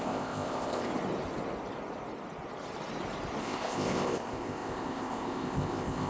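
Wind rushing over the microphone, with surf washing on the shore. A sharp knock comes right at the start, and a louder gust of wind near the end.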